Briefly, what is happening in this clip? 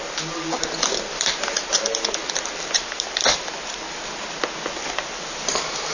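A kitten playing in a crinkly white sheet.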